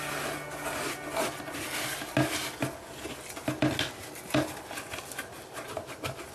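Fluffy white glitter slime being kneaded and pressed by hand in a plastic bowl: soft rubbing and squishing with scattered sharp sticky pops and clicks, a few louder ones in the middle.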